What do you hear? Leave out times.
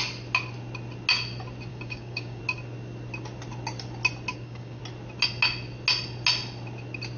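A utensil clinking and tapping against a dish in irregular, sharp knocks while a layer of cream cheese is spooned into the baking mould, over a faint steady hum.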